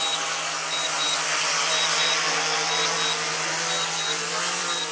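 DJI Mavic 3 drone descending to land under automatic return-to-home, its propellers giving a steady buzzing hum over a high hiss.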